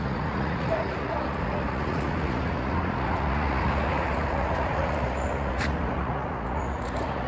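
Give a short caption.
Steady outdoor background noise.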